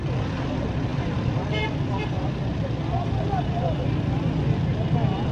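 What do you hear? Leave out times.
Busy street: many voices talking over a steady rumble of vehicle engines.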